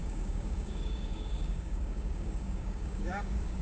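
Steady low rumble of a vehicle driving in traffic, heard from inside the cab, with a short voice-like call about three seconds in.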